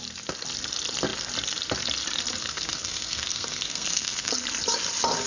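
Sliced red onions sizzling as they go into hot oil with whole spices in a stainless steel kadai, with a few light clicks.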